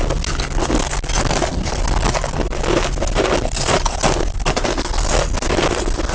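Finely crushed ice being chewed by two people at once, close to lapel microphones: loud, dense, unbroken crunching made of many crisp crunches packed together.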